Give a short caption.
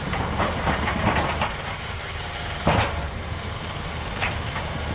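Tracked excavator's diesel engine running steadily while it works a pile of brush and felled trees, with scattered cracks and snaps of branches and wood.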